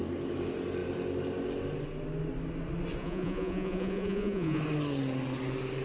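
Performance car engine accelerating hard. Its pitch climbs, then drops sharply at an upshift about four and a half seconds in, before pulling again.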